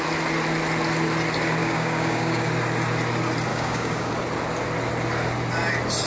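Motorized curtain track running as automatic drapes draw open: a steady, low electric hum.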